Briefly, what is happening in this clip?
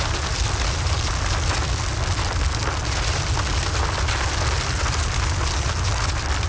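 Continuous deep rumbling, like a ground tremor or a long explosion, steady throughout with a noisy hiss above it.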